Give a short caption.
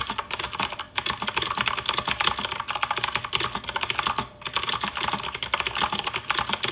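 Fast, continuous typing on a typewriter-style mechanical keyboard with clicky blue switches and round keycaps.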